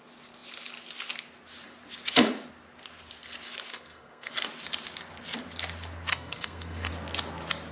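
Blue painter's tape being peeled and torn and pressed down over a paper template, with crackling paper rustle. One sharp snap comes about two seconds in, and a quick run of crackles and ticks fills the second half.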